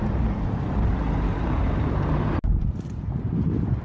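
Outdoor street noise with wind buffeting the microphone: a steady low rumble and hiss. It drops out for an instant about two and a half seconds in, then carries on a little quieter.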